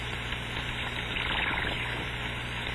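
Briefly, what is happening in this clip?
Receiver hiss and band noise from a sideband transceiver tuned to 27.555 MHz in the 11-metre band, with no station transmitting.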